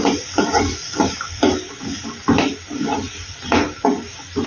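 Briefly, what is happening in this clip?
A spoon stirring green peas and masala in a non-stick kadhai.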